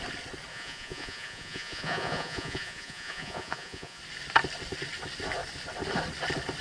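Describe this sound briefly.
Mountain bike riding over a rough, muddy forest track: a steady rush of tyre noise, broken by sharp clacks and knocks as the bike jolts over ruts.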